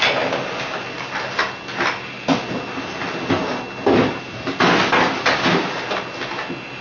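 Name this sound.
keyboard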